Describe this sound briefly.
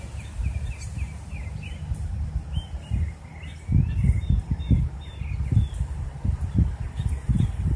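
Wind rumbling on the microphone in gusts.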